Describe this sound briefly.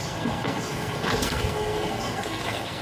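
Outdoor ambience with scattered short bird chirps.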